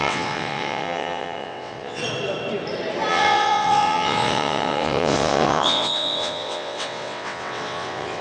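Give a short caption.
Handball bouncing and striking the wooden sports-hall floor again and again during play, echoing in the large hall, with players and spectators calling out.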